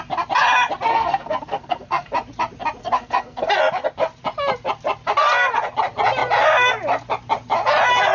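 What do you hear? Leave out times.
A flock of chickens clucking.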